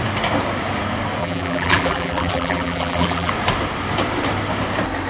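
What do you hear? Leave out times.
Heavy diesel engines of a CAT 322 LN tracked excavator and a Mercedes-Benz dump truck running steadily while the excavator digs and loads.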